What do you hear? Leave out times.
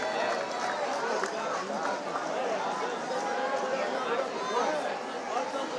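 Crowd chatter: many voices talking at once in a large hall.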